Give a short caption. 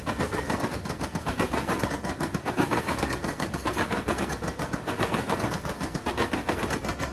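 Loaded coal cars of a freight train rolling past close by, their steel wheels making a rapid, continuous clatter on the rails.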